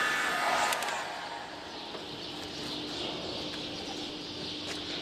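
A handheld electric tool's motor whines steadily, then is switched off about a second in and winds down with a falling pitch. Afterwards a steady low background hum remains, with faint bird calls.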